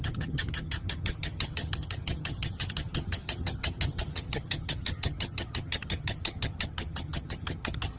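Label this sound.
knife scraping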